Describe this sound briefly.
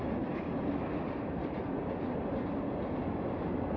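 Freight train of open hopper cars rolling past at close range: a steady rumble of steel wheels on rail, with clicking over the rail joints.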